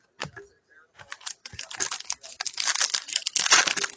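Foil wrapper of a Panini Prizm basketball card pack being torn open and crinkled by hand: a dense run of rapid crackles from about a second in, loudest near the end.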